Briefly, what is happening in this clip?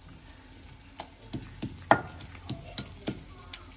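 Ginger, garlic and green chillies being pounded with a pestle in a mortar.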